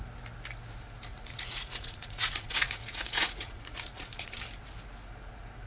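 Foil trading-card pack wrapper crinkling and tearing as it is opened, a flurry of crackly rustles from about one to three and a half seconds in, over a steady low hum.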